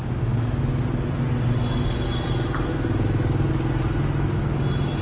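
An engine running steadily, a low even drone with no change in speed.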